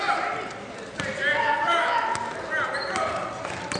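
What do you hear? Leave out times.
Basketball bouncing repeatedly on a gym floor during play, with spectators' and players' voices shouting and chattering throughout, echoing in a large gym.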